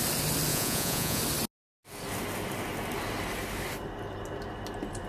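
Garden hose spray nozzle hissing as water is sprayed over freshly charred decking boards to quench and harden them. The hiss cuts out for a moment about two seconds in, returns, and stops at about four seconds, leaving a few faint clicks.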